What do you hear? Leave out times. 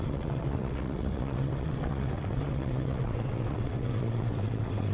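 Suzuki GSX-S1000's inline-four engine running under way over steady wind rush.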